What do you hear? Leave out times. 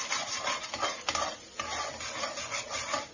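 A steel slotted spoon stirs and scrapes thick ground pirandai (adamant creeper) chutney around a metal kadai while it sizzles over the flame.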